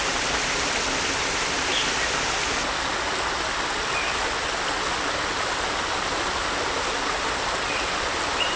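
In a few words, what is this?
stream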